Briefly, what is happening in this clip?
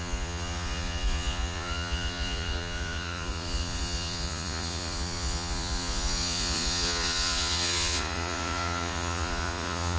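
E-flite Sbach 342 radio-controlled model plane's motor and propeller whining in flight.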